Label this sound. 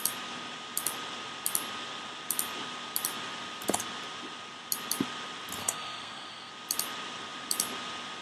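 computer mouse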